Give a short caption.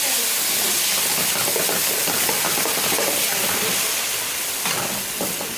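Sliced artichokes sizzling in oil in an aluminium sauté pan, with a spoon scraping and clinking against the pan as they are stirred.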